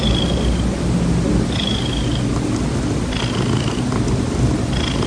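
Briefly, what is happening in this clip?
Ginger domestic cat purring steadily and quietly.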